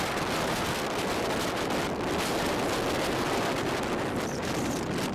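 Gale-force wind buffeting the camera's microphone on an exposed hilltop: a loud, continuous rushing noise.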